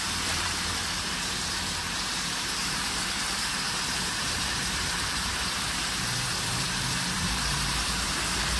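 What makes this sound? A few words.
frying food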